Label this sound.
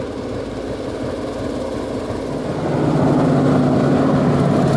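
rail maintenance machine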